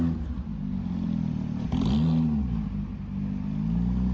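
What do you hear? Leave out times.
Ferrari 458 Italia's naturally aspirated V8 being revved while stationary: the engine note swells up and down again and again.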